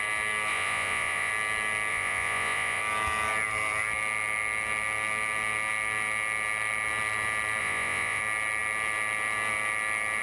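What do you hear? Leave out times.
Racing hydroplane's engine running at high revs, heard from on board the boat.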